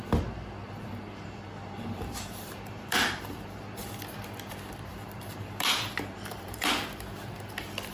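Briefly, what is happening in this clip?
Sharp knocks and clicks of a white plastic screw-cap bottle being handled and set on a desk, about five in all.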